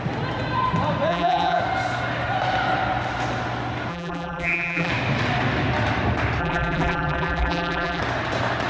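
Ice hockey rink sound: spectators' voices and shouts, with sticks and puck knocking on the ice and boards, over a steady hum from the arena. A short, high referee's whistle blast comes about four seconds in.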